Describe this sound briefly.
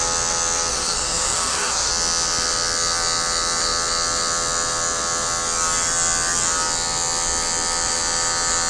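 Electric hair clipper with a half guard buzzing faintly and steadily as it cuts short hair, worked over the line of a fade to blend it out.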